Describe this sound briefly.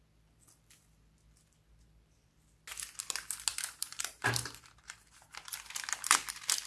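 Crinkling and crackling of a clear plastic bag packed with plastic beads as hands squeeze and work it open.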